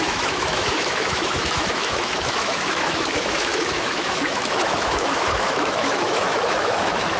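Shallow rocky stream running steadily, with faint crunches of footsteps on loose stones.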